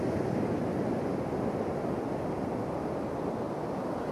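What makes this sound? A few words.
wind and waves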